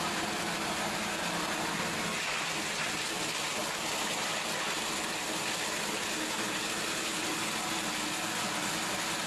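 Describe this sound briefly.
Plastic-waste shredder machine running steadily, an even, unbroken mechanical noise.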